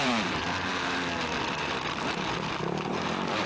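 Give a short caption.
Dirt bike engine heard from a handlebar-mounted camera, revving up and falling back over and over as the bike rides a rough trail, with wind noise and knocks from bumps.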